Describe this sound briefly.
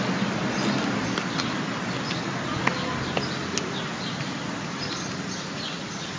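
High-heeled shoes clicking on paving stones, the footsteps growing fainter as the walker moves away, over steady background noise.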